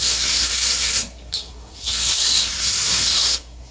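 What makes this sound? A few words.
spray can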